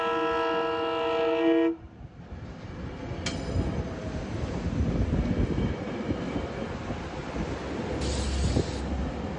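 SEPTA Silverliner IV electric multiple-unit train sounding one horn blast of a little over two seconds, on the small replacement horns that replaced its original Westinghouse AA2s. The train's wheels and running gear then rumble and clatter on the rails, with a sharp click about three seconds in.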